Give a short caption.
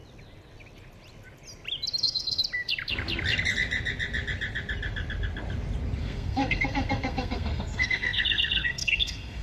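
Birds chirping and calling in repeated bursts of short notes, several voices overlapping.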